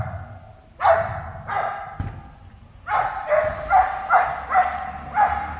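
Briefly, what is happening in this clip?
A dog barking repeatedly.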